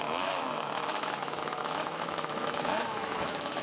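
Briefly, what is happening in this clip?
50cc two-stroke racing motorcycles passing at high revs, several engines overlapping, their buzzing pitch rising and falling as the riders brake, change gear and accelerate out of the corner.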